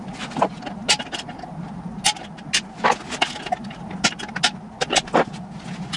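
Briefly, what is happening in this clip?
Irregular sharp metallic clicks and short scrapes of a hand tool prying at a small steel circlip on a gearbox shaft, worked off without a proper circlip tool.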